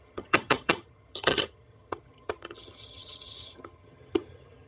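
Small metal tools and fittings clinking against a hard bench: a quick run of sharp clicks and clinks in the first second and a half, a short hiss about three seconds in, then two more clicks near the end.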